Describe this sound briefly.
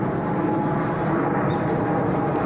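Boeing 777-300ER's twin GE90-115B turbofans at climb power just after takeoff: a steady, loud jet roar from the airliner as it climbs away.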